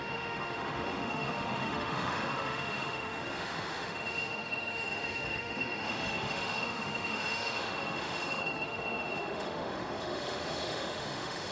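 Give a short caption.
Freight train rolling past with its steel wheels squealing.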